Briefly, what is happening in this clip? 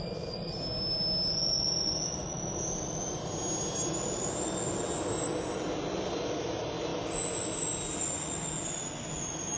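The small turbine engine of a 1:5-scale BVM L-39 Albatross model jet runs with a rushing roar.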